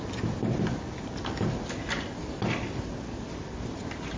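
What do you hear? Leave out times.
A flathead screwdriver clicking and scraping on a tight screw in a hedge trimmer's electric motor, with scattered light knocks of metal and plastic parts being handled.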